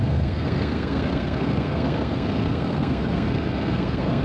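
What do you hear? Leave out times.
Soft-touch car wash cloth brushes scrubbing over the car, heard from inside the cabin.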